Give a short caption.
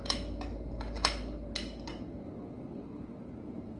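Metal spoon clinking against an aluminium cooking pot while stirring.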